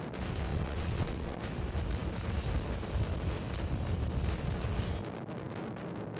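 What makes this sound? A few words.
rocket engine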